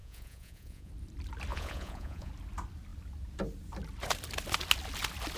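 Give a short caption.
A hooked largemouth bass thrashing and splashing at the water's surface beside a small boat.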